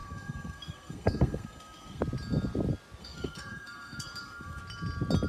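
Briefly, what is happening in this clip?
Wind chimes ringing, several overlapping held tones sounding together.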